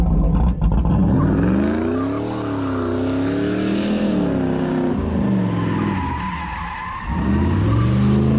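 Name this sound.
car burnout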